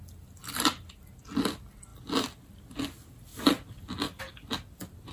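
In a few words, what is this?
chewing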